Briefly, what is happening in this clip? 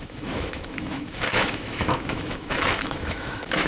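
Plastic zip-lock bag crinkling and rustling in short bursts as raw pork spare rib pieces are handled and dropped into it.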